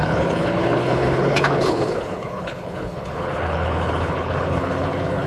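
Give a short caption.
Toyota Land Cruiser 60 Series' 12HT turbo-diesel straight-six heard from inside the cab, accelerating up through the gears.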